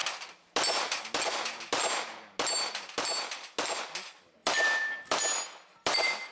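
Pistol-caliber carbine firing about a dozen shots at a steady pace, roughly one every half second to one second. Many shots are followed by the ringing clang of a steel target being hit.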